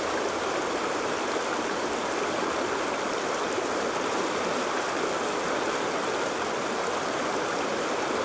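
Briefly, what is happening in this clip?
Shallow stream rushing over rocks through small riffles: a steady, unbroken rush of moving water.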